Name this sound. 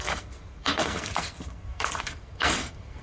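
jigsaw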